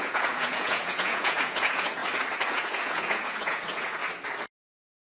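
Audience applauding: many people clapping together, cutting off abruptly near the end.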